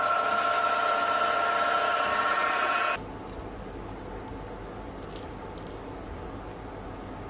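Drill bit boring into an aluminium block, a steady whine that stops abruptly about three seconds in. After that comes a quieter low hum with a few faint clicks as the hole is threaded by hand with an M6 tap.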